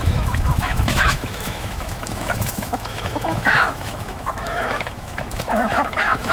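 Flock of backyard hens clucking while crowding and pecking at food scraps, with loud calls about half a second in, around the middle and near the end.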